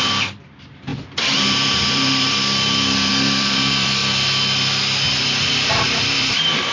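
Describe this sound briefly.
Electric drill running in bursts.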